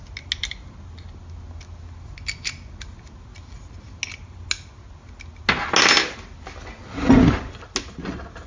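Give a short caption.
Small metal parts (screws, a hex key, a machined aluminium adapter and a steel pneumatic cylinder) clinking, knocking and scraping on a wooden workbench as they are handled and fitted together. The knocks come singly and sparsely.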